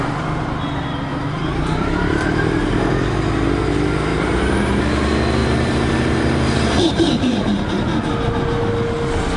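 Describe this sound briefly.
Orion 05.501 CNG transit bus, its engine and drivetrain loud, running with the pitch rising as the bus accelerates.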